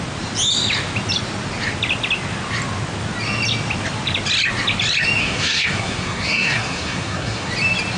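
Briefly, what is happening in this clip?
Small birds chirping and calling in short, separate bursts over a quiet background.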